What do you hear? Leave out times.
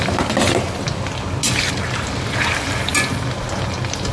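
Cut lemon pieces frying in hot sesame oil in an iron kadai, a steady sizzle, with a slotted metal spatula scraping and clicking against the pan as they are tipped in and stirred.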